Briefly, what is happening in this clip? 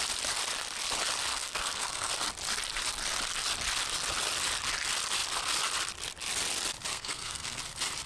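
Plastic-gloved hand mixing and squeezing a grated potato mixture in a metal bowl.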